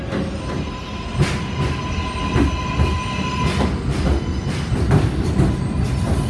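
A New York City Subway R142-series train pulling into the station, with a low rumble and repeated sharp clicks of the wheels over the rail joints. A steady high whine runs for about three seconds from about half a second in.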